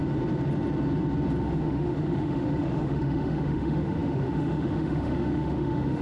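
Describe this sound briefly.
Steady cabin noise of a Boeing 757-300 in its climb after takeoff, heard from a window seat over the wing: a low, even drone of the jet engines and airflow, with a few steady whining tones above it.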